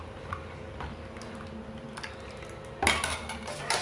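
A steel spoon stirring thin wheat-flour dosa batter in a steel bowl, with light scraping and ticking against the metal. Near the end there are two louder clanks of the spoon against the bowl.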